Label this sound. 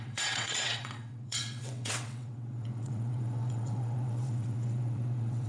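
hammer on anvil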